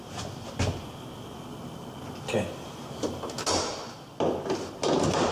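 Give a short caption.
Irregular clicks and knocks, a dozen or more, of an electrical tester's test probes and leads being handled and pressed onto plastic wall sockets during a continuity test.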